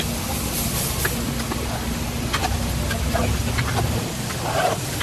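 A steady low rumble under scattered light metallic clinks and scrapes of a steel ladle against steel cooking pots.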